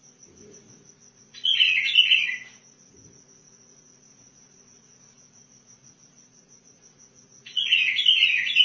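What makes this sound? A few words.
bulbul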